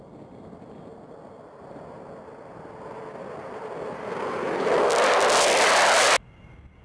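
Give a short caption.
Military jets at full takeoff power.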